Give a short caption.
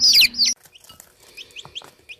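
Baby chicks peeping.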